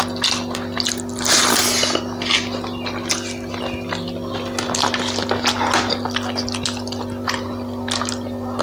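Hand mixing rice on a steel plate: soft squishing with scattered clicks and scrapes of fingers on the metal, busiest in the first two seconds, over a steady low hum.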